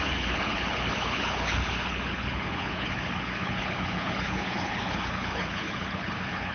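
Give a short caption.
Road traffic noise: the low rumble of a vehicle engine running close by.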